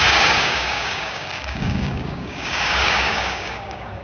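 Fireworks going off: a long hissing, crackling burst at the start, a dull low thump about two seconds in, and another long hissing burst about three seconds in.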